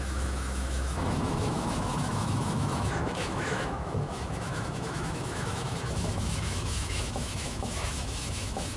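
A pad rubbing paste wax into the surface of a hardwood serving tray: a steady scrubbing of quick back-and-forth strokes. A low hum stops about a second in.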